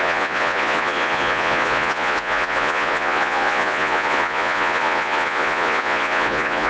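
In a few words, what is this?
applause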